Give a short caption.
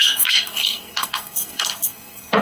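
Plastic spoon tapping and scraping against a ceramic cup as powdered sugar is knocked out into a glass bowl: a quick run of light clicks.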